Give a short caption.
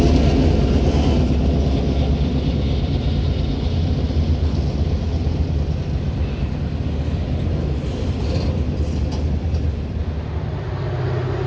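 Diesel-hauled freight trains passing close by: a GM-class locomotive's engine rumble and its hopper wagons rolling past.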